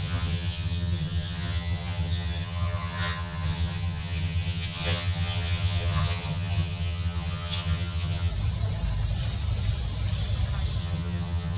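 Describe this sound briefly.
Insects buzzing in a steady, high-pitched chorus over a low rumble.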